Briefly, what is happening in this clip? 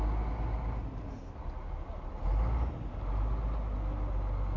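Heavy diesel engine of a mobile crane truck running steadily with a deep low rumble.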